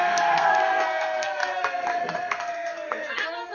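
A group clapping while a voice holds one long drawn-out cheering note that slowly drops in pitch and fades out about three seconds in. Short bursts of voices follow near the end.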